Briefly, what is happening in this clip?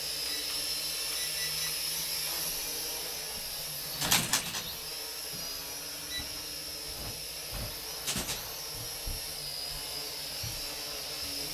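Small toy quadcopter drone's propellers and motors whining steadily, the pitch dipping and rising as the throttle changes.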